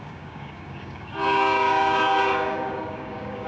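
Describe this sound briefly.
Freight locomotive air horn, on a CSX ES40DC, sounding a series of blasts as the train approaches.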